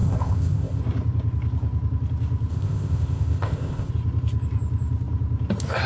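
Side-by-side UTV running as it drives, a loud, steady low rumble with a faint steady whine over it and a single sharp click about three and a half seconds in.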